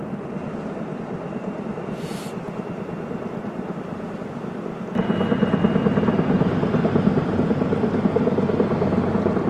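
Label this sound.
helicopter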